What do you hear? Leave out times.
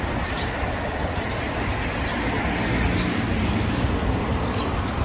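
Small birds chirping in many short, high calls over a steady background murmur of a crowd and a low rumble.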